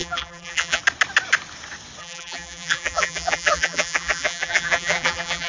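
Labrador Retriever puppies, nearly six weeks old, play-fighting on grass: small high squeaks come amid a run of sharp clicks and ticks.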